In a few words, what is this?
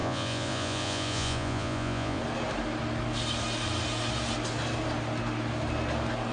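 sawmill machinery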